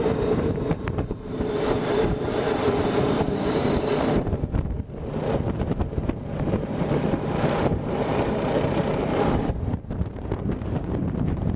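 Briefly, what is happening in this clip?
A quad ATV's engine running while riding along a gravel trail, its note rising and falling with the throttle.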